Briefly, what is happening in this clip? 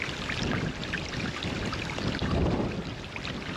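Flood-swollen river running over gravel and rocks: a steady rush of water with many small scattered ticks and splashes and a few louder low swells.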